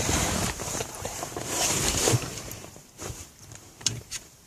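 Hands handling a removed plastic car-console trim frame, with rustling of plastic and sleeves for the first couple of seconds. After that it goes quieter, with a few small clicks and taps.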